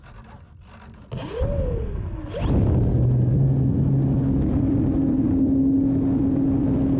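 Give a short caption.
Radio-control model airplane's engine turning a 12-inch propeller, heard from a camera on the plane. After a few clicks.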